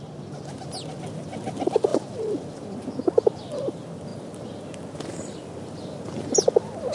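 Pigeons cooing in three short bouts of low, quick-falling coos, with a few thin high chirps from another bird.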